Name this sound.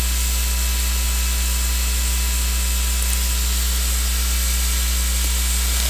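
mains hum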